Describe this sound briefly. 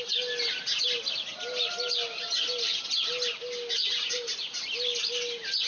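Small birds chirping continuously.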